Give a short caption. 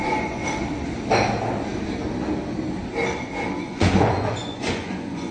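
Steady mechanical rumble.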